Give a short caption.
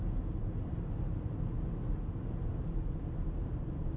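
2019 Lamborghini Urus's twin-turbo V8, heard from inside the cabin while accelerating from low speed.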